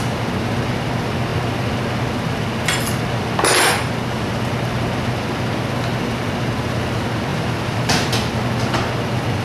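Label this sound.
hand tools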